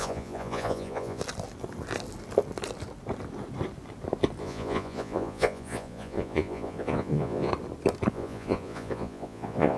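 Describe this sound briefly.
Close-miked chewing of a mouthful of soft, cream-layered rainbow crepe cake: a dense, uneven run of small moist mouth clicks and smacks.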